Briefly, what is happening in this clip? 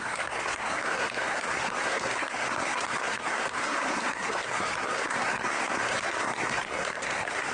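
Stadium crowd applauding steadily, with many sharp claps from hands close by and faint voices underneath.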